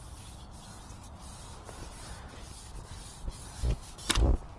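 Rustling handling noise over a low rumble, with two thumps about four seconds in.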